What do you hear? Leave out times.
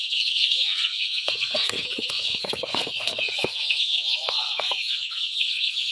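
A brood of young chicks peeping constantly, a dense chorus of many short, high chirps overlapping each other.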